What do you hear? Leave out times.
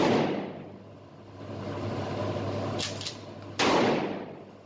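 Pump-action shotgun firing Shooter-brand shotgun shells in an indoor range: five loud shots with echoing tails.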